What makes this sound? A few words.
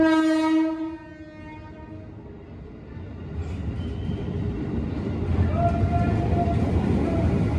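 train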